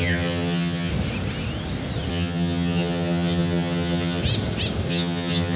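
Birds chirping: a few scattered calls, then a rapid run of short repeated chirps, about four a second, in the last second and a half, over a steady low rumble.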